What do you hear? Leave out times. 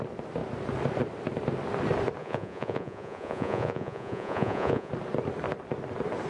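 Fireworks display: a rapid, continuous barrage of aerial shell bursts and crackling.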